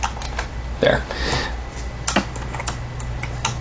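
Typing on a computer keyboard: a run of irregularly spaced keystrokes.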